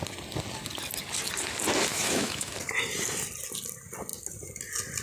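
Small campfire of sticks and bark crackling faintly, with scattered snaps and a brief rustle about two seconds in.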